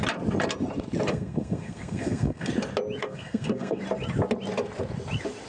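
Irregular metallic clanks and rattles from an excavator's sheet-metal engine cover and its latch as they are handled by hand.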